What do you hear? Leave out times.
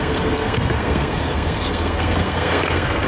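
A steady low hum runs under scattered light clicks and taps, the sounds of bread being handled and pulled apart by hand.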